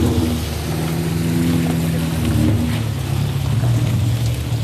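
Engine of a small Suzuki Jimny 4x4 running steadily at low speed, an even low hum with no revving.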